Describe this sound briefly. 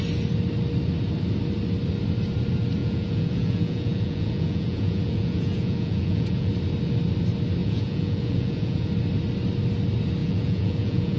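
Steady cabin noise of a jet airliner in flight: a constant drone of engines and airflow, with a faint steady hum.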